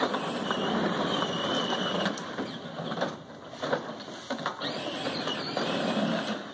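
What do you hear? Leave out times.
Battery-powered ride-on toy train driving: its electric motor and plastic gearbox whine steadily while the plastic wheels rumble over concrete and grass.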